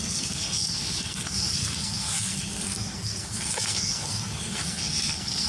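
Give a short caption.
Dry leaves crackling and rustling in short scattered bursts as baby long-tailed macaques crawl and scramble over them, over a steady low outdoor hum.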